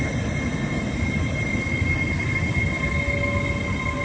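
GWR Hitachi Intercity Express Train (Class 800-series) rolling past along the platform: a steady rumble of wheels on rail with a steady high whine over it.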